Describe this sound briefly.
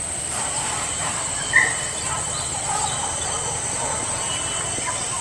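Steady high-pitched insect buzz.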